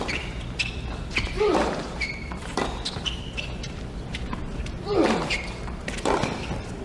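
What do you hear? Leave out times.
Tennis rally on a hard court.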